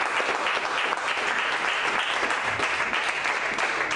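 Congregation applauding: a loud, dense, steady round of clapping.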